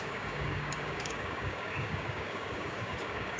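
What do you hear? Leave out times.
A few light, scattered clicks and taps of a screwdriver working a dab of grease and the centre-stand rod.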